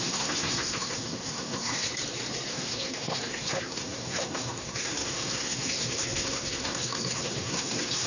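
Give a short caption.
Kitchen tap running steadily into a stainless-steel sink as soil is rinsed by hand from a plant's roots, the water splashing over the roots and hands, with a light knock or two against the sink.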